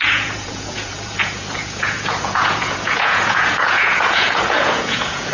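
Two sharp clicks of snooker balls right at the start as a shot is played at the black, then a scatter of lighter clicks and taps that grows denser in the middle.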